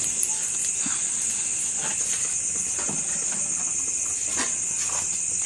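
Crickets chirring in a steady high-pitched drone, with a few scattered sharp crackles from a wood fire.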